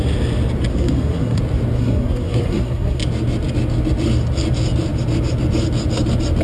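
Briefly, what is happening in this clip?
Sandpaper rubbed back and forth by hand over painted wood, a steady run of scratchy strokes wearing the paint back to distress the finish.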